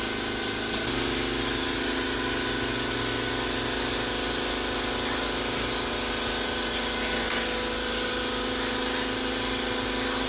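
Steady mechanical hum of a running motor, several even tones held throughout, which shift slightly about half a second in.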